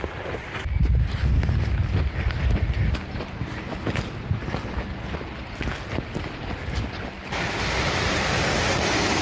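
Footsteps on a dirt and leaf-litter trail, irregular crunches and scuffs, with wind rumbling on the microphone a second or two in. Near the end a steady rushing hiss comes in loudly and then cuts off suddenly.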